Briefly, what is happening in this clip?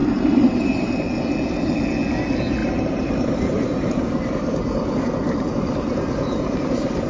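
A 1/10-scale RC pontoon boat's outboard motor running at speed with a steady hum.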